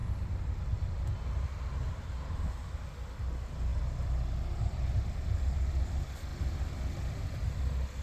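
Wind buffeting a phone's microphone outdoors: a low rumble that rises and falls unevenly.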